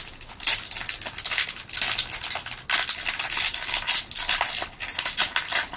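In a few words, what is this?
plastic wrapper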